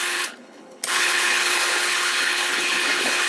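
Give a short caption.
Kärcher pressure washer running, its pump motor whining steadily under the hiss of the water jet on concrete.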